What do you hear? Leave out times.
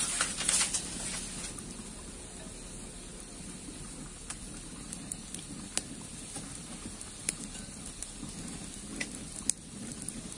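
Dry bamboo poles clattering and knocking as they are handled and leaned against a rock, with scattered sharp clicks and a few short bursts of rustling.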